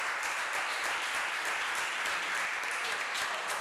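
An audience applauding: many people clapping steadily together.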